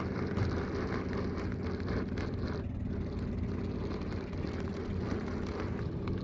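Small boat engine running steadily at an even speed, with a few light clicks over it.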